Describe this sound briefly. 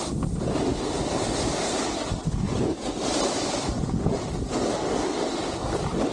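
Wind buffeting an Insta360 action camera's microphone while riding downhill at speed on snow, with repeated swells of hiss as edges scrape across the snow.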